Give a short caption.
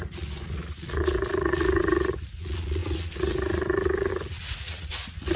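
Cheetahs purring.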